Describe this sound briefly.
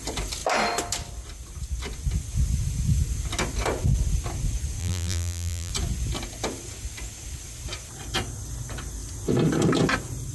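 Hand tools and metal parts clinking and knocking during wrench work on truck suspension hardware.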